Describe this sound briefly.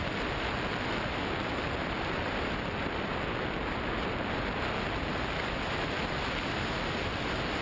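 Steady, loud rush of wind over the microphone of a camera mounted on a hang glider's wing in flight.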